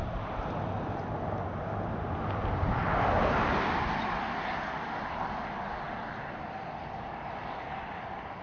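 A passing vehicle: a rush of noise that swells to its loudest about three seconds in and then slowly fades away.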